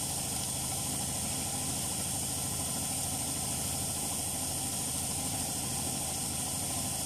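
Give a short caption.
Steady hiss with a low hum underneath, from pots cooking on a gas stove.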